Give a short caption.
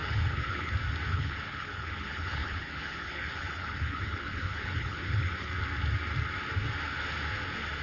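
Snowmobile running at a steady speed, its engine and track giving an even drone.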